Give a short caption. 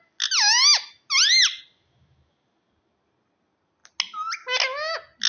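Indian ringneck parakeet talking in a squeaky, high-pitched voice.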